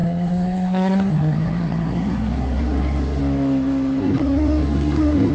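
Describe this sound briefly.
Honda CB500 parallel-twin engine under way, its revs rising and falling through gear changes.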